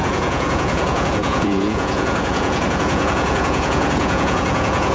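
A boat's engine running steadily, with an even, fast chugging.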